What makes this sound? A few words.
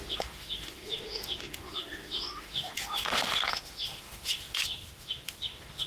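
water pouring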